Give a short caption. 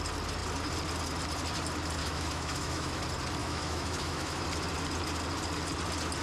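A tractor's diesel engine running steadily, a deep, even drone with machinery noise over it.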